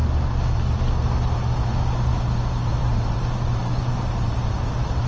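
Steady low rumble and hiss from a wood-pellet-fuelled wood-gas camp stove burning under a pot of water just short of the boil, with breeze buffeting the microphone.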